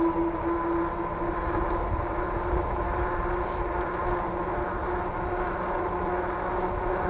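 RadRover fat-tire e-bike under way on pavement: the electric hub motor's steady whine over a low rumble of wind and fat tires rolling.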